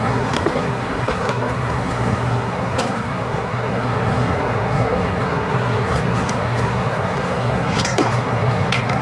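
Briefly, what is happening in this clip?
Commercial kitchen background: a steady hum with scattered clinks and knocks of dishes, containers and utensils on the prep counters.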